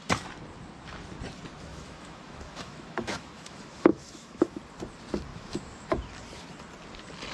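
A canoe on a car's roof rack being handled: about a dozen irregular hollow knocks and clunks, bunched in the middle and loudest a little after the middle.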